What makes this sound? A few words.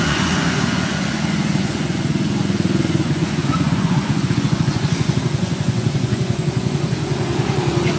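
vehicle engine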